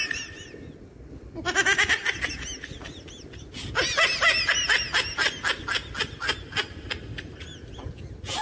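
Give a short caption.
A gull calling in laughing series of quick, arched, high notes.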